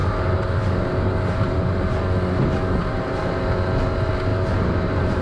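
20 HP Mercury four-stroke outboard running at a steady cruising speed, with a steady drone, while water rushes past the inflatable hull and light chop slaps against it about three times a second.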